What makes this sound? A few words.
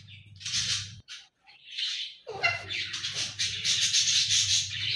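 budgerigar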